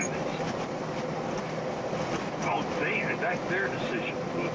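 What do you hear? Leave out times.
Talk-radio voices played through a car's speakers inside the moving cabin, over steady road and engine noise, with a faint steady hum throughout.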